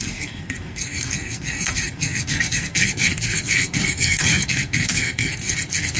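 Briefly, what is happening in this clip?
A utensil stirring liquid jelly mixture quickly in a metal pot, scraping and clinking against the sides in rapid strokes.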